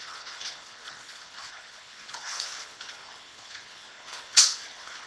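Piko Vectron model electric locomotive and its freight wagons rolling along model railway track: a light rolling hiss with irregular small clicks of the wheels over rail joints and points, and one sharp click about three-quarters of the way through.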